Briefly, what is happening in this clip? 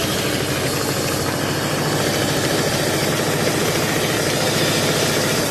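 Large band saw running steadily while its blade cuts through wooden planks, a continuous machine hum with a few steady tones.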